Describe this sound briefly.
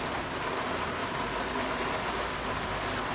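Rain from a sudden summer downpour falling steadily onto a garden pond's water surface, a continuous even patter of drops on water.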